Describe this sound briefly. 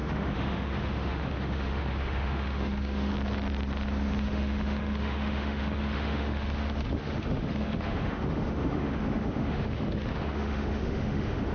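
Motorcycle engine running at road speed under heavy wind noise on the microphone.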